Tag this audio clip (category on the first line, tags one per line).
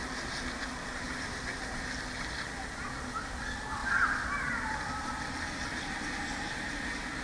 Soundscapes > Nature
natural-soundscape
raspberry-pi
alice-holt-forest